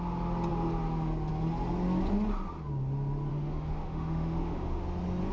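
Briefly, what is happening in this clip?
The 1972 Datsun 510's built L16 inline-four, with a 38 DGAS Weber carburettor, heard from inside the cabin under hard acceleration.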